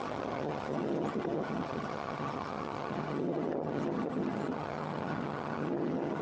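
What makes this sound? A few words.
jet engine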